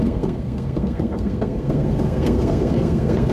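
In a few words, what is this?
jeep engine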